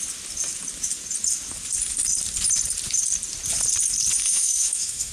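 Footsteps crunching through dry fallen leaves and gravel, a dense crackle that is loudest in the middle, over wind rumbling on the microphone.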